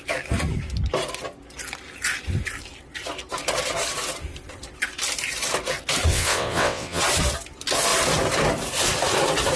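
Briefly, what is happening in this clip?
Parchment paper rustling and crinkling on a metal sheet pan.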